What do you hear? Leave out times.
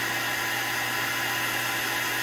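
Small handheld hair dryer running on its low setting.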